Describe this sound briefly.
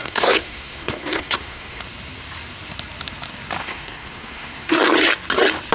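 Metal spatula scraping and stirring in a steel wok in two runs of quick, irregular strokes, over the faint sizzle of fish frying in oil.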